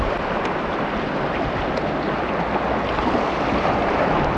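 Steady seaside noise of wind and water, an even wash with no engine or voice in it.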